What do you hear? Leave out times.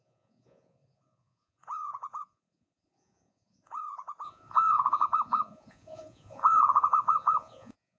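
Zebra dove (local Javanese perkutut) cooing.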